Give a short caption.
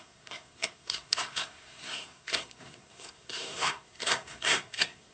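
Small steel trowel scraping and tapping against stone and wooden floor bricks in quick short strokes while mortar is worked into the joints.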